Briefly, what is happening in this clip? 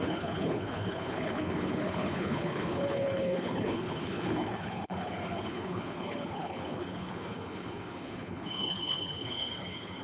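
JR Shikoku 7000 series electric train slowing to a stop.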